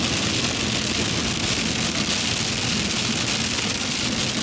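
Steady rain pattering on a pickup truck's windshield, heard from inside the cab.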